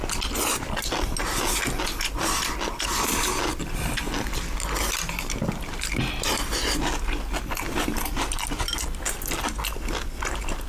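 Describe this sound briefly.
Close-up eating sounds of two people: steady chewing and biting with crunchy bites, many quick mouth clicks and a few louder, longer smacking moments.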